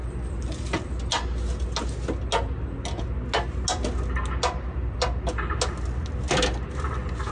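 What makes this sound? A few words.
vehicle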